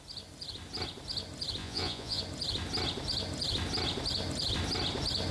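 A soft rhythmic pattern of clicks fading in from silence: about three light, high clicks a second with a heavier knock once a second, growing slowly louder.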